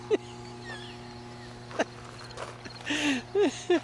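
A man laughing in short bursts at the start and again near the end, over a steady low electrical-sounding hum. A single sharp click about two seconds in.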